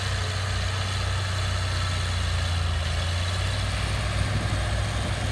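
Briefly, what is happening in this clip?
Small crawler bulldozer's diesel engine running with a steady low drone while the dozer pushes soil.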